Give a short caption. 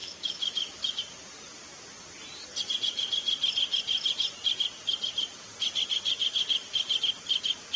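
Collared kingfisher calling.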